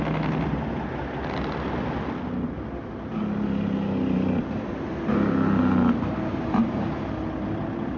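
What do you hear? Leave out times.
Heavy diesel trucks running and passing on a road.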